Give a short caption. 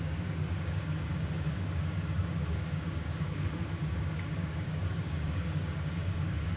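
Steady low rumble of a kitchen range hood extractor fan running over a wok on the stove.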